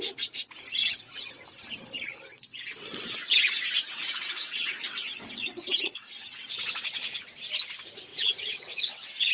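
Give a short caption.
Flock of budgerigars chattering, many high chirps and squawks overlapping almost without a break, swelling and dipping in loudness.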